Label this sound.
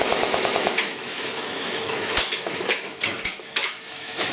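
embroidery machine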